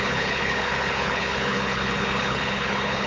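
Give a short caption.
Farm tractor engine running steadily under load as it pulls a soil-working implement across a field, growing slowly fainter as it moves away.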